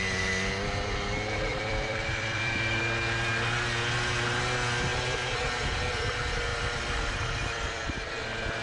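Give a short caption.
Several 50cc moped engines running under way.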